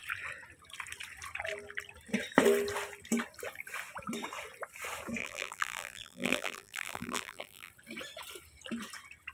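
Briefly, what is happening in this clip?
Small stranded fish flapping in a shallow muddy puddle.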